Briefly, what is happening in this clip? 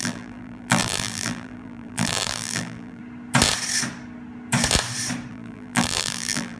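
ESAB MIG welder tack-welding a new steel quarter panel.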